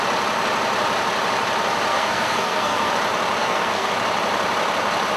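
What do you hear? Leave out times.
Pierce fire engine's diesel engine running steadily at idle, a constant drone with no breaks.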